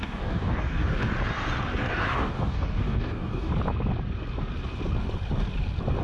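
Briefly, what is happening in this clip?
Wind buffeting the microphone while riding a bicycle, a steady low rumble.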